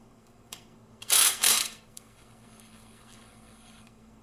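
Cordless impact driver run in two short, loud bursts about a second in, backing out a radiator mounting screw. A few light clicks of the bit and tool come before.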